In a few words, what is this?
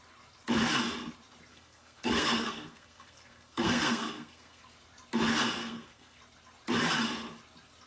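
blender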